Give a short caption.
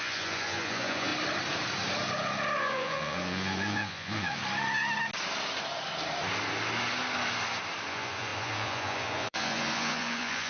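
Racing trucks' turbo-diesel engines running hard as several pass one after another through a chicane, the engine notes rising and falling with throttle and gear changes.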